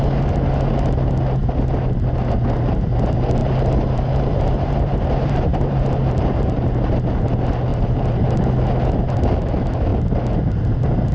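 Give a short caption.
Sport motorcycle engine running at a steady cruise.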